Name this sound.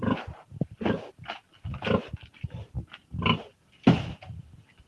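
pig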